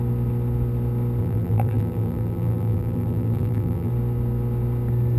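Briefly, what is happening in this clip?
Steady electrical hum of an aquarium pump: a strong low tone with several fainter higher tones, even in level, with a couple of faint ticks.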